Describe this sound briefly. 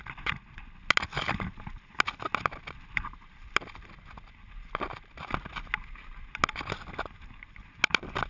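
Mountain bike ridden fast down a rough dirt trail: a constant rush of tyre noise on dirt, broken by frequent sharp clatters and knocks as the bike rattles over bumps.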